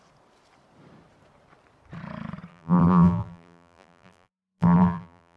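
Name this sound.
buffalo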